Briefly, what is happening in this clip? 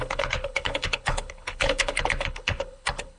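Typing on a computer keyboard.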